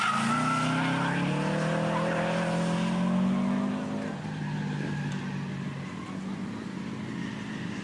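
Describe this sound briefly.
Track-day cars taking a corner one after another, engines revving and tyres squealing as they slide through. There are three loud passes.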